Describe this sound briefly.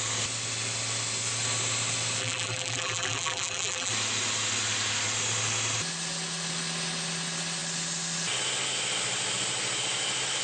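Belt grinder running as a brass knife guard is held against the belt, in several short clips.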